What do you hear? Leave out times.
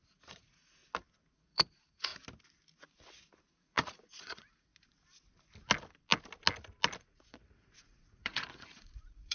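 Repeated hammer blows.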